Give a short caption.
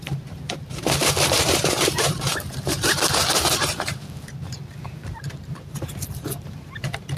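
Grey francolins dust-bathing in dry soil: scattered scratching and ticking of feathers and grit.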